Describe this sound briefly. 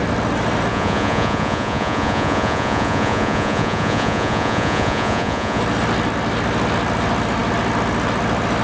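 Antique circular sawmill running steadily, its large saw blade spinning and its belt drive and power unit running at an even, unchanging pitch.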